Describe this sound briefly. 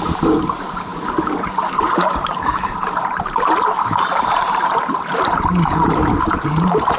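Shallow river water splashing and gurgling around an angler's waders as a hooked sockeye salmon is handled and lifted from the shallows, with many small irregular splashes.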